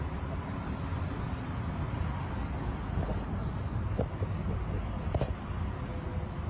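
Steady low rumble of a car's cabin, with two small sharp clicks, one about three and a half seconds in and one about five seconds in.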